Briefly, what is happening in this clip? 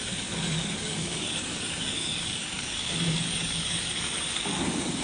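30 kW fiber laser cutting machine bevel-cutting 25 mm carbon steel plate.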